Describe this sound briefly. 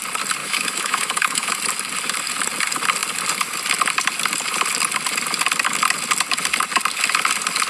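Log fire crackling in a fireplace: many small irregular pops and snaps over a steady hiss.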